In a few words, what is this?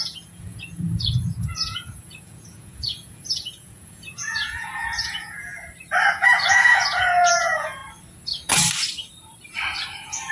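air rifle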